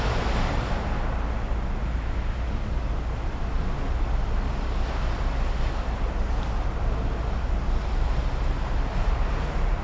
Kantrida, Rijeka, walking on snow
Rijeka, Croatia, 26 December